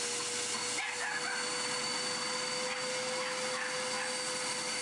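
Small electric vacuum pump running steadily with a constant whine, drawing the air out of a vacuum storage bag to compress it.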